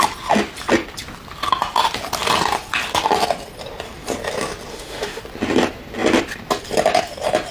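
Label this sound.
ice chewing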